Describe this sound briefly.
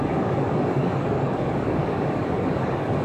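Postojna Cave's open-car tourist train running along its track.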